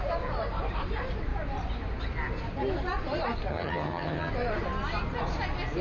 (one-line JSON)
{"title": "Dragon and Tiger Pagodas, Zuoying District - walking", "date": "2014-05-15 11:21:00", "description": "walking in the Dragon and Tiger Pagodas, Chinese tourists, Traffic Sound, The weather is very hot", "latitude": "22.68", "longitude": "120.29", "altitude": "9", "timezone": "Asia/Taipei"}